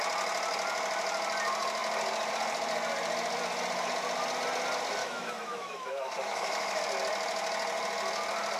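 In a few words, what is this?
siren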